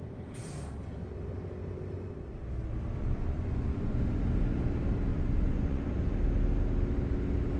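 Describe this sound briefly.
Highway road noise heard from inside a moving vehicle's cabin: a steady low rumble of tyres and engine.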